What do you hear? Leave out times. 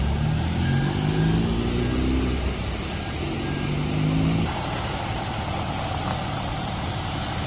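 A steady hiss of water spraying from a sheared fire hydrant over the low running of a fire engine.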